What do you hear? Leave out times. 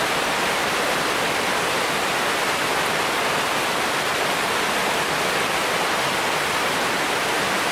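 A tall, narrow waterfall pouring down a rock face: a steady, even rush of falling water that never changes.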